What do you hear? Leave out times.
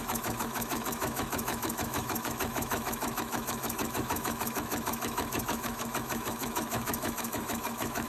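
Bernina 790 sewing machine running in embroidery mode, stitching a design in the hoop: a fast, even run of needle strokes over a steady motor hum, without pause.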